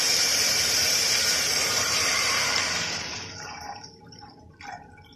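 Ginger-garlic paste and whole spices sizzling in hot ghee and oil in an aluminium pressure cooker, then coconut milk poured in; the sizzling dies away about three seconds in as the liquid cools the pan, leaving only faint liquid sounds.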